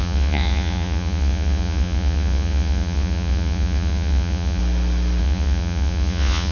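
Steady low electrical hum with a faint hiss, and one faint tick about half a second in.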